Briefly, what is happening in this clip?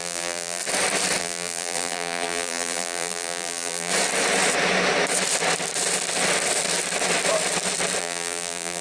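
Shielded metal arc (stick) welding: the electric arc crackles and sizzles steadily as the electrode burns along a horizontal joint, with a steady low hum underneath.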